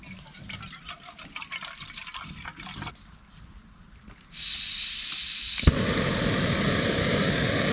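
A few faint clinks of camping cookware, then a gas camping stove being lit: a steady hiss of gas starts about halfway through, a sharp igniter click follows a second later, and the burner then runs with a louder, even rushing sound.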